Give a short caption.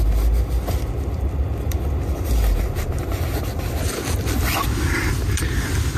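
Cabin air filter being slid back into its plastic housing: faint scraping and handling noise over a low rumble.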